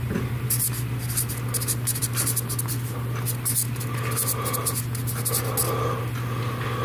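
Black felt-tip marker scratching and squeaking on a painted wall as a name is written, in quick, irregular strokes, over a steady low hum.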